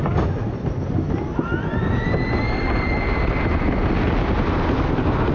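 Wooden roller coaster train running fast down a drop on wooden track: a loud, steady rumble of wheels on the track mixed with rushing wind. A high-pitched rising tone starts about a second in, holds, and fades out about two seconds later.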